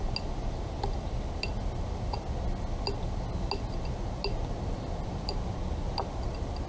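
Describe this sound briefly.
American robin pecking mealworms from a terracotta saucer: scattered light clicks of its beak on the clay dish.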